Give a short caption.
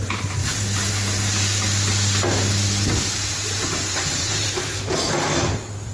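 Pneumatic tyre-changing machine working a low-profile tyre onto an alloy wheel: repeated bursts of compressed-air hissing and a few sharp knocks over a steady low electric hum.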